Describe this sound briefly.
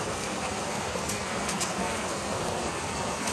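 Steady rush of a waterfall and river, with a few light crinkles of aluminium foil being handled.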